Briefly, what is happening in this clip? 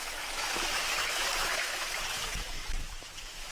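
Forest stream rushing over rocks close by, a steady loud water noise, with a low rumble and a few faint clicks underneath.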